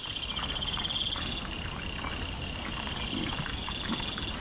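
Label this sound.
insects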